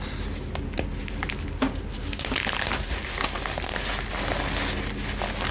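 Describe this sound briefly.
Bars of BSN Reformed gym chalk crunching and crumbling as fingers crush them into loose powder: a constant scattering of small crackles.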